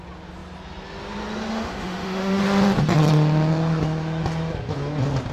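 Subaru Impreza S7 WRC rally car's turbocharged flat-four engine accelerating hard as it passes close by, growing louder to a peak about halfway through, with a few sharp cracks at the peak. Its pitch then drops in steps as it pulls away.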